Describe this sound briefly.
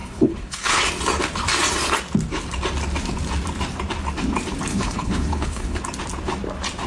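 Close-miked eating of sticky, sauce-coated braised pork ribs: wet chewing, lip-smacking and sucking as the meat is gnawed off the bone, with a steady run of irregular sharp clicks and squelches.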